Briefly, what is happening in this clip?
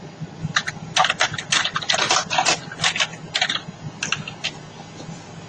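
Typing on a computer keyboard under a clear plastic cover.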